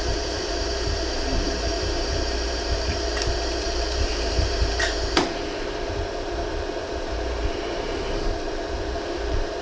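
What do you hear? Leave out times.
Jewelry laser welder running with a steady hum, and about seven sharp clicks at irregular intervals as single laser pulses fire to fuse fine gold filler wire into pinholes in a hollow gold earring.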